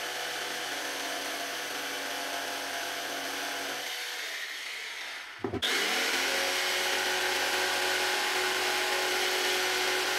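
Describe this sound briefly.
Makita jigsaw running with its blade held against a coated board in an attempt to plunge-cut without a pilot hole; the blade only scratches the coating.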